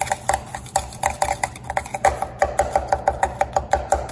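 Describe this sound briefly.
A thermometer used as a stirring rod clinks rapidly against the wall of a glass beaker as it stirs a thick, wet slurry of crystals.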